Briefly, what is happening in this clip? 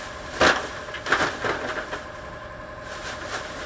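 Thin plastic bag crinkling and rustling as it is handled and opened by hand.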